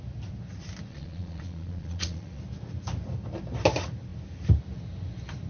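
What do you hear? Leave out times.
Cardboard packaging and its contents being handled: a few sharp knocks and taps.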